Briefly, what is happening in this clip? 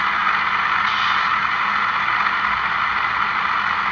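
Sound decoders in N scale Tier 4 GEVO model locomotives playing the GE diesel prime mover sound through their tiny onboard speakers, notching up.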